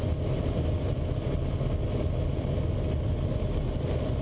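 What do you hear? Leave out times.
Helicopter engine and rotor noise heard inside the cockpit in flight: a loud, steady, low drone with no change in pitch.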